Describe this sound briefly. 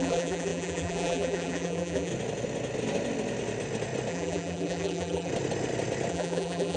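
Rotax two-stroke kart engines running at low revs with a steady buzz.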